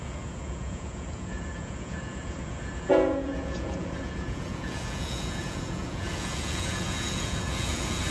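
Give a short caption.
Diesel locomotives of a heavy loaded coal train working hard as they approach, their low rumble growing steadily louder.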